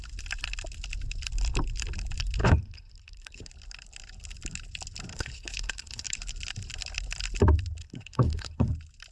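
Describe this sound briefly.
Underwater sound heard through a camera in the sea.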